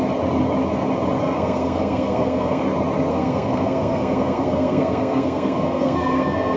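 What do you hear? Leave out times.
Code 3 MX7000 lightbar running with its five rotator lamps turning: a steady mechanical whir and hum from the rotator motors and gears.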